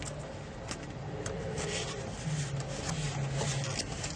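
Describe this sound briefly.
A small sheet of origami paper being folded and pinched into creases by hand, rustling and crackling in many short, quiet crinkles.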